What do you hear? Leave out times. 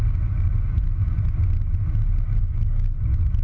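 Steady low drone of a vehicle driving at road speed, heard from inside the cab: engine and tyre noise.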